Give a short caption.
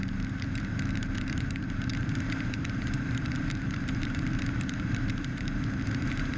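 Motorcycle engine running at road speed, picked up by a camera mounted on the bike, under steady wind and road noise.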